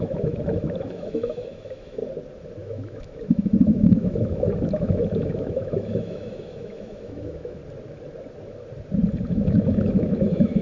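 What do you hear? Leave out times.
Scuba diver breathing through a regulator underwater.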